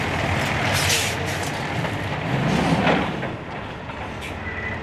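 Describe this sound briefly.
Fire trucks' diesel engines running as the apparatus pulls up and positions.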